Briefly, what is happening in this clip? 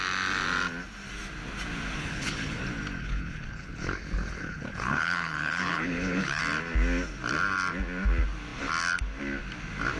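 Dirt bike engine revving hard and easing off again and again, its pitch climbing and dropping as the rider runs through the gears around a motocross track, heard from the rider's own bike.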